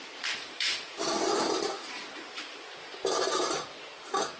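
Steel dog bowl knocked and scraped on a stone floor: two sharp clinks, then a few short scraping clatters.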